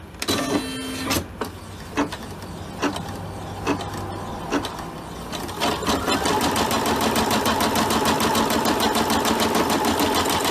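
Single-needle home embroidery machine starting a stitch-out. First come a few separate, slow needle clicks about a second apart. Then, from about five and a half seconds in, it runs at full speed with a rapid, even chatter of stitches.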